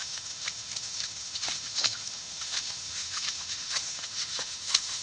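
Flamingos hurrying through shallow pond water, their legs and feet making irregular small splashes and sloshing.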